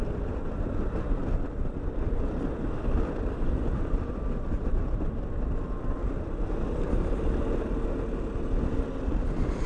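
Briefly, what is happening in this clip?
Steady wind rush and road noise while riding a Yamaha XMAX 300 scooter, with its single-cylinder engine running faintly underneath at a steady pace.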